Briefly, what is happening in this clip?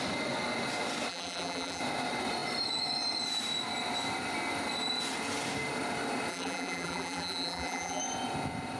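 London Underground S8 Stock electric train running along curved track.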